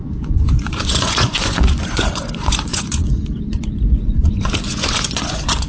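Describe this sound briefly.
A barramundi being fought, landed and handled in a small boat.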